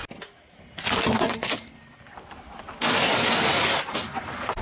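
A car tyre crushing things. The plastic of a desk telephone cracks briefly at the start. Then puffed corn snack balls crunch and crackle under the tyre about a second in, followed by a second of steady, noisy crunching about three seconds in.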